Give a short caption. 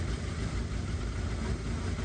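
A car engine running steadily at a constant speed.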